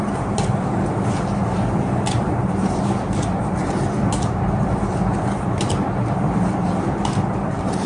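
Pokémon trading cards being flipped through one at a time, each card sliding off the stack with a light crisp snap about once a second, over a steady low hum.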